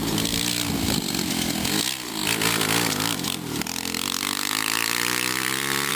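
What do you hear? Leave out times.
125cc go-kart engine revving up and down as the kart spins and drifts.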